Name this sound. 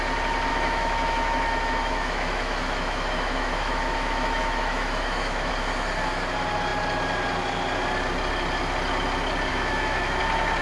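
semi truck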